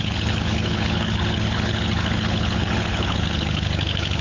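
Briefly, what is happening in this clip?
Truck engine idling steadily, with a steady high whine running over the low engine sound.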